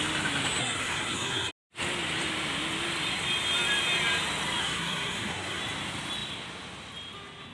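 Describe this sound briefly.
Steady city road traffic, with short vehicle horn toots now and then.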